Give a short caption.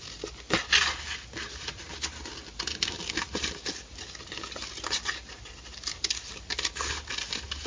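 Scissors snipping through paper, with the paper rustling and crinkling as it is turned and handled: faint, irregular snips and crinkles.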